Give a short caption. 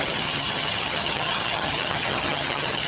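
Pork belly cubes frying in oil in a pan, a steady sizzle with fine crackles as the meat starts to brown.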